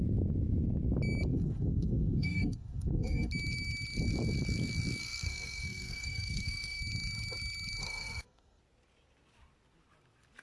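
Carp bite alarm on a rod pod giving a few single beeps, then a fast, unbroken run of beeps for about five seconds as a fish takes line. A heavy low rumbling noise on the microphone runs under it, and both cut off suddenly about eight seconds in.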